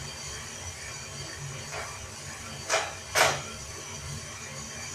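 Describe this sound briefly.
Coffee beans roasting in a small homemade drum roaster over a gas burner.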